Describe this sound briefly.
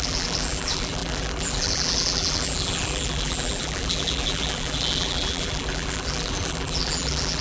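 Small birds chirping and singing, with several short rapid trills, over a steady rush of running stream water.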